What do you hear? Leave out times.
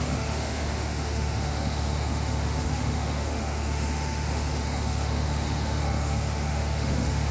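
LKT forestry skidder's diesel engine running steadily while the chained-up skidder drives slowly over a muddy forest track.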